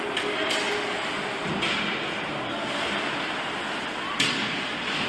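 Ice hockey play in a rink: a steady wash of skating and crowd noise, with a few light knocks of sticks and puck and one sharp crack about four and a half seconds in.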